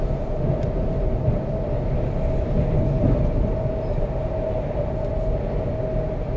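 ED4M electric multiple unit running, heard from inside the carriage: a steady low rumble of wheels on rails with a constant mid-pitched hum and a few faint ticks.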